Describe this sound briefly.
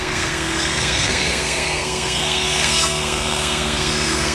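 A propeller aircraft engine droning steadily, gradually growing louder.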